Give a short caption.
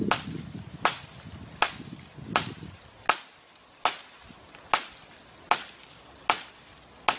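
Steady chopping.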